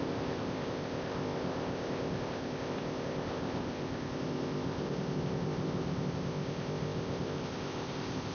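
Outboard motor pushing an aluminium river boat along, running steadily under a constant rushing noise; its pitch eases lower in the second half as it throttles back.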